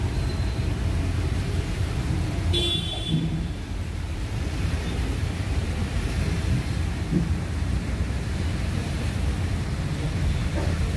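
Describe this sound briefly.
Road traffic on a wet road: engines and tyres rumbling steadily, with a few short car and motorbike horn toots.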